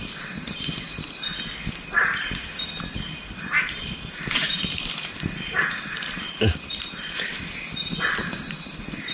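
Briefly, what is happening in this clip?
Steady, high-pitched chorus of night insects such as crickets, with scattered close-by clicks and rustles from hands handling a knife and food.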